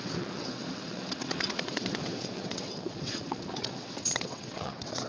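A Dalmatian digging and pawing at sandy, pebbly ground: a run of short, irregular scratches and clicks starting about a second in, over a steady hiss.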